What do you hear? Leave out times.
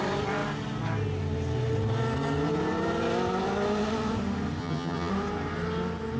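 Several stock cars' engines revving hard as the cars race, with many overlapping pitches climbing and dropping as they accelerate and lift off.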